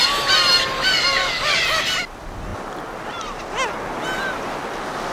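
Birds at a nesting colony calling, many overlapping calls at once. About two seconds in the sound drops abruptly, leaving only a few scattered calls.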